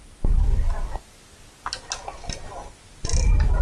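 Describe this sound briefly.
Light clicks and small scraping and handling noises as a screwdriver works screws out of a Samsung NP-300E laptop's plastic underside. The noises come in several short bouts with quiet gaps between them.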